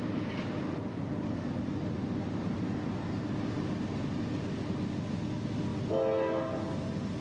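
Norfolk Southern diesel freight locomotives running steadily under load as they haul a train across a steel trestle. A short horn blast sounds about two-thirds of the way through.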